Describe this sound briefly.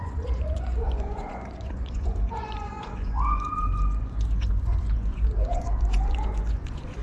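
Two kittens eating wet cat food from a plate: steady chewing and smacking with many small wet clicks.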